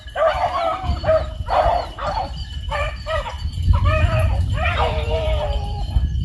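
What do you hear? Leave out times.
A pack of beagles baying on a running rabbit, a dense, overlapping string of barks and howls from several hounds.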